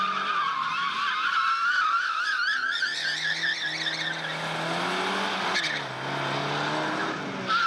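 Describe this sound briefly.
Lada 2101 rally car's tyres squealing as it slides through tight turns on tarmac, over its four-cylinder engine revving up and down. The squeal holds for long stretches and breaks off briefly between slides.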